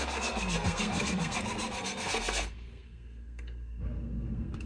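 Wire whisk beating a liquid gelatin mixture in a plastic bowl: rapid, rhythmic scraping strokes that stop suddenly a little past halfway, followed by a few faint clicks.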